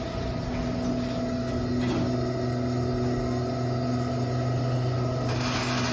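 KONE hydraulic elevator car travelling down, heard from inside the car as a steady low hum with rumble. About five and a half seconds in a hiss joins the hum, and a short high beep sounds near the end.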